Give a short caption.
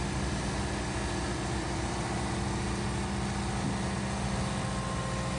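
John Deere 4066R compact tractor's diesel engine running steadily at low speed as the tractor creeps up onto a flatbed trailer.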